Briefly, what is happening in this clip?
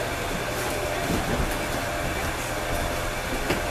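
Electric potter's wheel running at slow speed with a steady low hum.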